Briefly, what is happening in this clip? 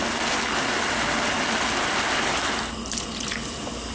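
Glass noodles (dangmyeon) sizzling and bubbling in a soy-sauce seasoning in a pan, tossed with wooden chopsticks that click and scrape against the pan.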